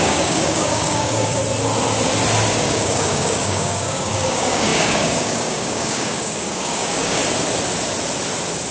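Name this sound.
rowing machine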